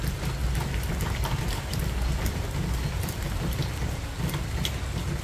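Steady hiss of light rain falling on gravel, over a low rumble, with a few faint ticks.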